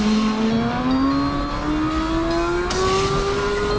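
2020 BMW S1000RR inline-four engine pulling hard at full throttle through one gear, its pitch rising steadily as the revs climb, with wind rush on the microphone underneath.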